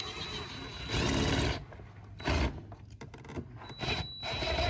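Impact driver with a long socket extension running in the fuel-tank bolts of an ATV: a whirring run with a thin high whine in the first two seconds, a short loud burst about two and a half seconds in, then a second run near the end.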